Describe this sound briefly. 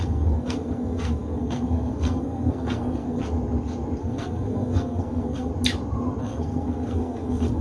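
Steady low hum from a running appliance, with scattered small clicks and taps of fingers handling food and plates while eating.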